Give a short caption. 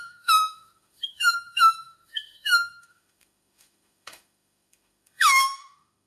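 Handheld canned air horn sounded in a string of about seven short toots, each sliding slightly down in pitch.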